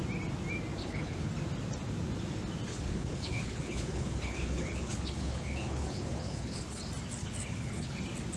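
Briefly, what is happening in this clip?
Steady low outdoor background rumble.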